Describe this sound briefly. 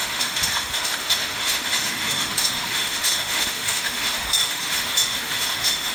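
Nine-spindle braiding machine running, its bobbin carriers circling the track in a steady, fast mechanical clatter as it braids cord.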